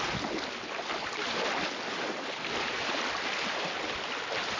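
Steady wind noise on the microphone over small waves washing on the shore.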